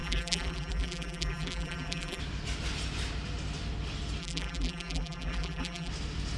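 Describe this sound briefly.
Freight train of covered hopper wagons rolling past, steel wheels clattering over the rail joints: a steady rumble with frequent irregular clicks and knocks.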